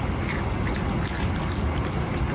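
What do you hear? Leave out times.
Calico cat eating wet food from a bowl: quick, wet chewing and licking clicks, over a steady low background rumble.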